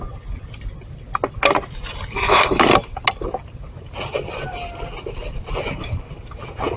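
Dry wood snapping and scraping: a few sharp cracks, then a loud rasping scrape about two to two and a half seconds in, followed by softer rustling and scattered small clicks.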